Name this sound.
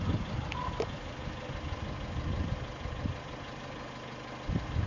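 reversing alarm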